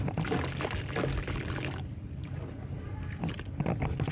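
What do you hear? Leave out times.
Dry red dirt cakes crumbling apart in the hands, gritty chunks crackling and splashing into a tub of muddy water.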